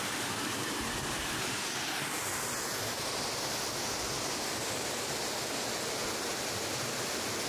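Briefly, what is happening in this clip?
Steady rush of a waterfall and the stream running over the rocks below it.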